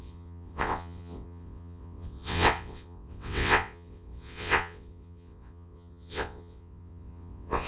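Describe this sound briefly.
A chef's knife chopping a white onion into dice on a wooden cutting board.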